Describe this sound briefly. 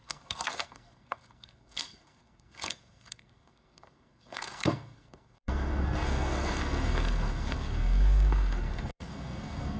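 Hand pressing and squeezing glossy silver slime.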